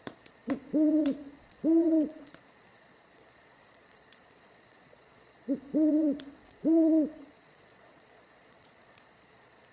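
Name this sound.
owl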